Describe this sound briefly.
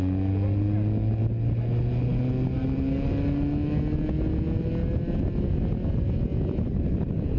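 Mazda MX-5's four-cylinder engine pulling hard.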